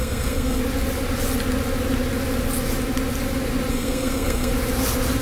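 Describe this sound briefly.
A swarm of honey bees (Apis mellifera) hanging in a cluster on a branch, giving a steady, dense buzzing hum.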